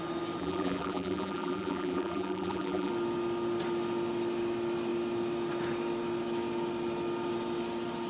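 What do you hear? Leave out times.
Aluminium bar induction heat treatment line and surrounding factory machinery running: a steady mechanical hum with several held tones, broken by a few short knocks and clicks.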